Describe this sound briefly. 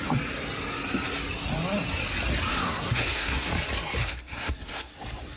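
Vacuum cleaner running with a steady hiss and a faint motor hum while cleaning out a car's interior.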